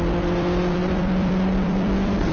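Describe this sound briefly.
Turbocharged Subaru WRX flat-four engine pulling hard under near-full throttle, heard from inside the cabin.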